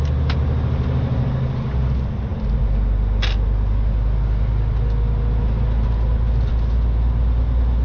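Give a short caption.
A MAN TGX 18.510 semi-truck's 12.4-litre straight-six diesel running at motorway speed, heard inside the cab as a steady low drone with road noise.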